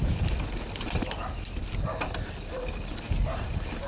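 Mountain bike rolling over a stone-paved trail: a steady low rumble of tyres and wind, with sharp clicks and rattles from the bike as it crosses the stones. A few short animal calls sound now and then in the background.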